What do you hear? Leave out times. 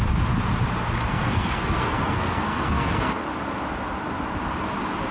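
Boeing 747-400 freighter's four jet engines running at taxi power: a steady rumble with a high whine.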